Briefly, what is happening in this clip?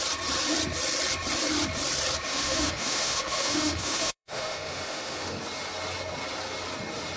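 A3 UV flatbed printer printing on bottles in a rotary attachment.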